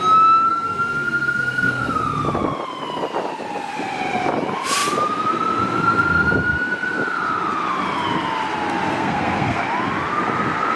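2021 Pierce Arrow XT fire engine's siren sounding a slow wail: a single tone that winds up at the start, then rises and falls in long sweeps, starting over about every five seconds. A low engine rumble sits under it at first, and a short sharp burst is heard about halfway through.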